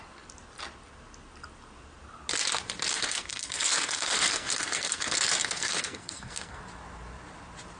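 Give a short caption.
Someone biting into and chewing bread topped with fresh cucumber slices.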